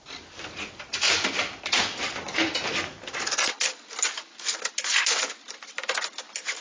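Hand shears snipping sheet metal: a quick, irregular run of sharp metallic clicks and snips, with the thin sheet rattling, as small V notches are cut where the folds will meet. The loudest snip comes a little past the middle.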